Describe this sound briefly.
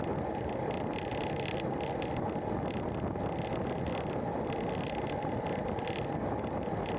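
Steady rush of wind over a bike-mounted action camera's microphone, with tyre noise on tarmac, from a road bike riding at about 20 mph.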